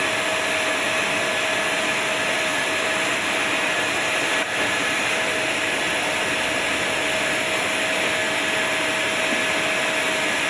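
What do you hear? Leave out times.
A turbine running steadily: an even, loud rush of air with a constant whine.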